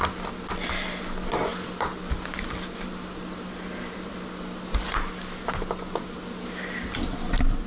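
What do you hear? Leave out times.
Scattered light clicks and taps from handling a paper planner and small items on a desk, over a faint steady hum.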